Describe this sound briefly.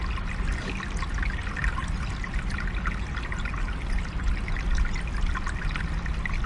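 Small forest stream trickling steadily over stones, with a low rumble beneath.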